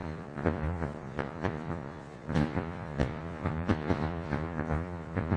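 Aerial firework shells bursting in quick, irregular succession: several bangs a second over a continuous rumble. There is a brief lull about two seconds in, broken by a loud bang, then the bursts carry on.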